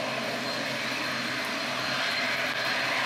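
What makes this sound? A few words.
turboprop engine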